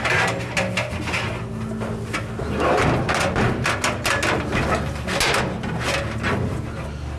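Sheet-metal dryer drum being shifted and handled inside the cabinet, giving a string of scrapes, knocks and rattles, busiest from about two and a half to five and a half seconds in.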